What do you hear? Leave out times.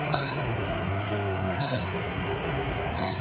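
Control panel of a Lahome A305 electric ceramic stove beeping as its buttons are pressed to change settings: about eighteen short, high beeps, some single and some in quick runs, over a steady low hum.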